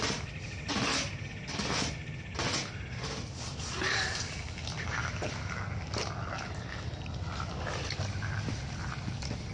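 Two glass marbles rolling down side-by-side lanes of plastic Hot Wheels track, with a handful of scattered clicks and knocks.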